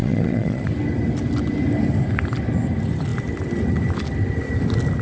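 Wind buffeting the microphone in the open: a steady low rumble with no rhythm. A faint, thin, high steady tone sounds behind it.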